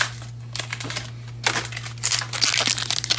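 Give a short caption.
Scattered light clicks.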